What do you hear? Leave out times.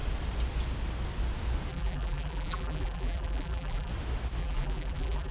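Pileated woodpecker pecking at suet pellets through a metal-mesh feeder: faint, irregular sharp clicks.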